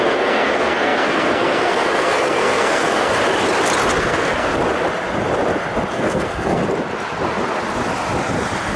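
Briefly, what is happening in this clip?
Jet noise from an Airbus A380-861's four Engine Alliance GP7200 turbofans on final approach.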